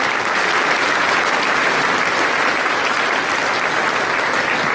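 Large audience applauding: dense, steady clapping that thins slightly near the end.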